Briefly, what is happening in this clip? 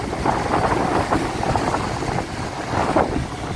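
Wind buffeting the microphone in gusts over the continuous wash of breaking surf.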